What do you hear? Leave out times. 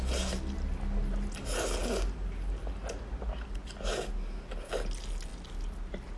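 A person loudly slurping mouthfuls of thick, saucy instant noodles.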